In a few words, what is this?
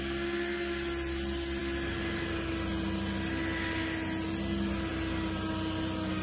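orbital sander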